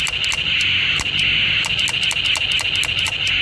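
Small plastic toy pistol clicking rapidly as its trigger is worked, about five or six sharp clicks a second, over a steady high-pitched buzz.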